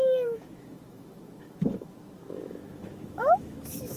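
A toddler's wordless vocal sounds: a held, high 'ooh' note that drops away about half a second in, a short low grunt about two seconds in, and a quick rising squeak near the end.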